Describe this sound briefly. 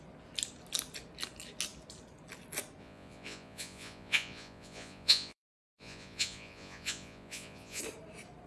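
Close-miked eating: chewing, lip smacks and many short sharp mouth clicks as salted-egg shrimp and rice are eaten by hand, over a faint steady hum.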